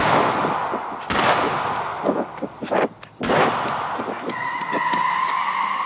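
Three sudden loud bangs, each trailing off over about half a second, then a steady high whine lasting about two seconds near the end.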